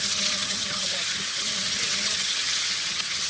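Meat and onion slices frying on a slate slab heated over a wood fire: a steady, even sizzle.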